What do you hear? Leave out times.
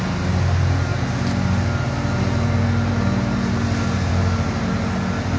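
Wind buffeting the microphone: a steady, unevenly pulsing low rumble.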